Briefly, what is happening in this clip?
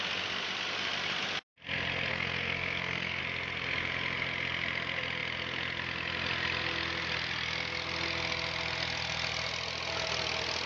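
Tractor diesel engine running steadily under load while hauling a loaded trolley.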